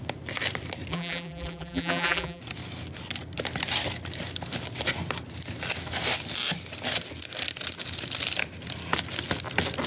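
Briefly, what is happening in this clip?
Plastic wrapping and packing material crinkling and rustling inside a cardboard shipping box as a boxed eyeshadow palette is handled and pulled out, with continual sharp crackles.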